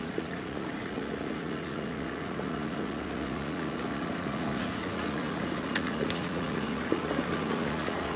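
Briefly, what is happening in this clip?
Off-road SUV engine running at low revs as it crawls over a rutted dirt track, rising and falling in revs a few times.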